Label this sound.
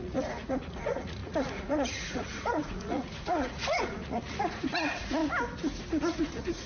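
puppy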